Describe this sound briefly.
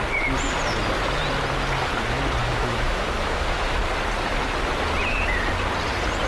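River water flowing steadily and washing against a flat rock shelf, with a low rumble of wind on the microphone.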